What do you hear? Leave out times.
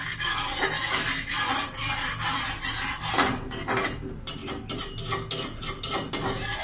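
Metal spatula scraping and stirring around an aluminium wok holding a little unheated cooking oil.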